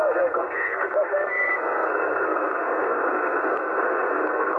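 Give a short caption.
A CB transceiver's speaker receiving upper-sideband on channel 27: a weak distant station's voice, too buried to make out, under a steady hiss confined to a narrow voice band.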